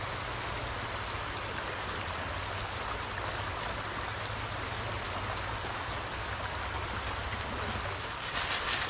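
Shallow creek water rushing steadily over rocks. Near the end a louder splashing lasts about two seconds.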